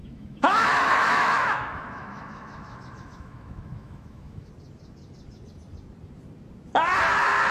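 Two loud, drawn-out screams, each about a second long and about six seconds apart, with a sharp rise at the start and an echo trailing off after each. This is the scream of the 'screaming marmot' clip, a human-like scream rather than a marmot's short whistling alarm call.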